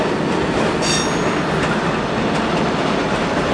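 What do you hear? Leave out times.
Freight train of track-maintenance wagons and ballast hoppers rolling slowly past.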